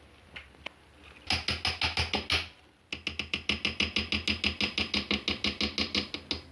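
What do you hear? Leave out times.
Cocoa powder being sifted through a metal kitchen sieve.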